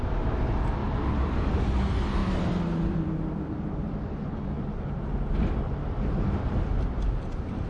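Road traffic with a car passing close by about two seconds in: its hiss swells, then its engine note drops in pitch as it goes by, over a steady low rumble of road and wind noise.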